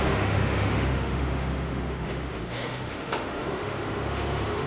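Green papaya being shredded by hand on metal graters, a rough scraping over a steady low hum, with one sharp click about three seconds in.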